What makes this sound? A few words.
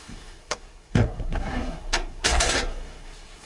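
object handling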